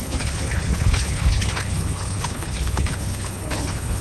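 Footsteps and scattered light knocks of people walking, over a steady low rumble of wind and handling noise on a handheld phone's microphone.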